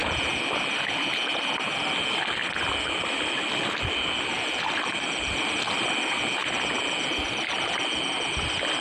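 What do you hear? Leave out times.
Steady high trilling of night insects, with water sloshing and scattered splashing clicks close by, as of someone wading through shallow water.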